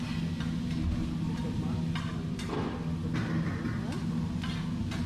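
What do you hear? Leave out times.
Vegetables sizzling on a hot hibachi griddle as the chef tosses them with two metal spatulas. The spatulas scrape and clack on the steel surface now and then.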